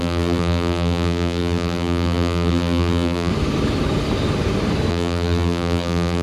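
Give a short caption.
Steady rushing and bubbling of the swimming pool's underwater jets churning the water surface.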